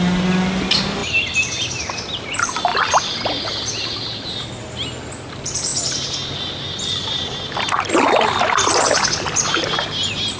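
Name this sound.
kayak paddle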